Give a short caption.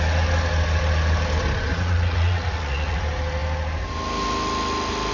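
Honda Acty truck's small three-cylinder engine idling steadily.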